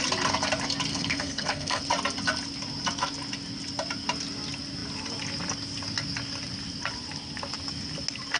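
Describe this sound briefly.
Eggs frying in a metal mess tin over a small wood gas stove, with irregular crackles and pops of sizzling fat and an occasional tap as an egg is cracked. A steady high-pitched insect chirring runs underneath.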